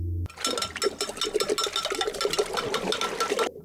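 Film soundtrack: a steady low drone cuts off about half a second in. A fast, dense clattering of sharp clicks follows over a faint steady tone, lasting about three seconds and stopping abruptly near the end.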